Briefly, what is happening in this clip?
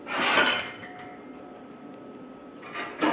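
Dishes and utensils clattering.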